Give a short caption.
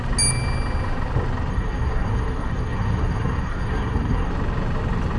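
Stopped city traffic idling: a steady low rumble of motorbike, scooter and auto-rickshaw engines running at a junction.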